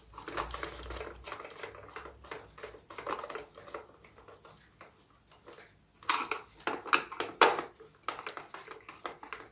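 Screwdriver driving a screw into a plastic toy car's chassis, with small clicks and scrapes as the hollow plastic body is handled. A run of louder clicks comes about six and a half to seven and a half seconds in.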